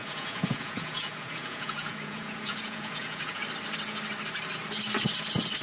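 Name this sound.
metal file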